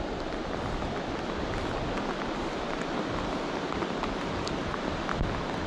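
Steady rain falling on a river's surface, an even hiss, with a few sharp taps, the loudest two near the end.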